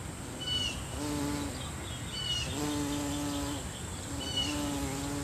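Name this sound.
bumblebee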